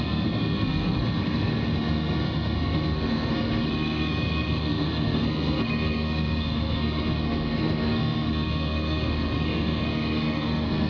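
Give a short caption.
Jet airliner engines heard from inside the cabin during the climb after takeoff: a steady loud drone and rush of air.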